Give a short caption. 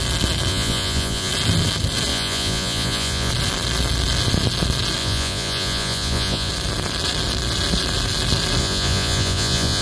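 Electric welding arc burning without a break while a bead is laid along a metal seam, a steady hiss.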